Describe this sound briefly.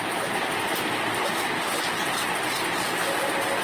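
Steady mechanical rumbling noise with scattered light clicks.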